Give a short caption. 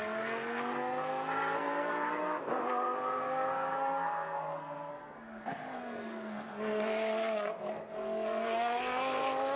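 Audi R8 LMS Ultra GT3 race car's V10 accelerating hard on track, its exhaust note rising in pitch again and again through quick upshifts.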